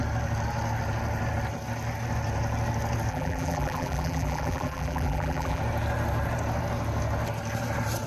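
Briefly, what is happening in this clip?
Boat engine running steadily at low trolling speed.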